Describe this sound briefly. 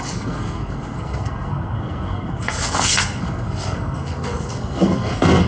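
A paper instruction sheet being handled.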